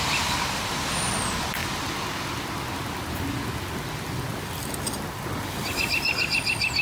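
A bird singing in the background: a rapid trill of evenly repeated chirps near the start and a longer one near the end, with a high falling note before each. A low rumble runs underneath, and there is one sharp click about one and a half seconds in.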